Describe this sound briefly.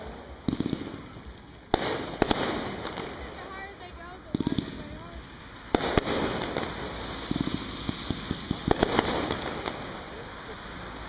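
Aerial firework shells bursting overhead: a long run of sharp bangs, often several in quick succession, each trailing off into rumbling noise.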